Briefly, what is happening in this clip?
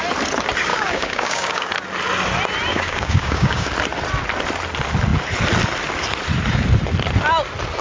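Outdoor ice hockey game: indistinct shouts and chatter of players and onlookers over skates scraping the ice, with an occasional sharp clack of a stick on the puck.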